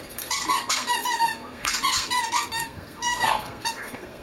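Rubber squeaky dog toy squeezed in quick runs of squeaks, about three bursts that fade out after about three and a half seconds, as a golden retriever puppy plays with it.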